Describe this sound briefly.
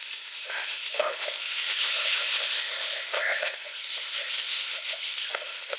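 Asparagus sizzling as it fries in a pan over a wood-fired stove.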